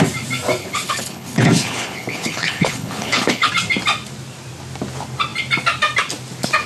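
Pet chicken clucking softly: a run of short, quick clucks starting about two-thirds of the way in, after a few knocks and rustles from the phone being handled.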